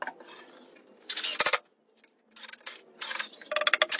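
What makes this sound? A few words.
impact driver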